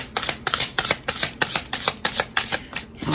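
A deck of oracle cards being shuffled by hand: a quick, irregular run of card flicks and clicks, several a second, with cards slipping out and dropping onto the cards on the table.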